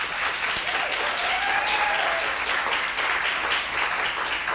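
Theatre audience applauding: dense clapping that thins out toward the end.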